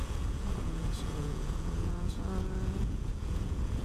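Wind rushing and buffeting on the microphone over a Honda XR250 Tornado's single-cylinder engine cruising at highway speed, about 85 to 90 km/h. A steadier engine note comes through for a second or two in the middle.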